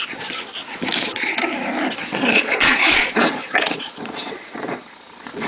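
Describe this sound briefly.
Shih Tzu puppy growling while playing and scuffling in blankets.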